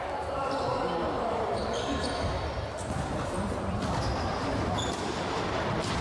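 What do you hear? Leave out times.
Futsal being played in a sports hall: players' shouts and calls with repeated thuds of the ball being kicked and bouncing on the wooden floor, echoing in the hall.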